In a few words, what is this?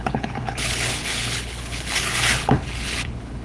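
plastic bag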